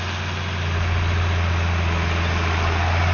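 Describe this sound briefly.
Tractor engine running steadily as it pulls a twin-rotor grass rake across a cut silage field.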